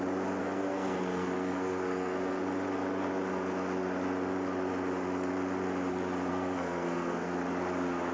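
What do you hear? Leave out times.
AL-KO Classic 3.82 SE electric lawn mower, its freshly sharpened blade refitted, switched on and mowing grass.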